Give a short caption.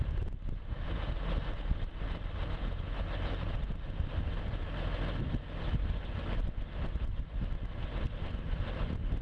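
Mack E6 11-litre inline-six diesel of a 1988 Mack R688ST running steadily at idle, heard loud and close.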